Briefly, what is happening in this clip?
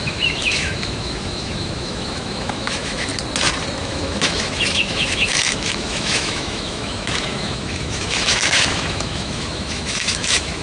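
Leafy branches rustling and snapping in a series of short bursts as tofu-tree leaves are plucked by hand, over a steady high insect drone with scattered bird chirps.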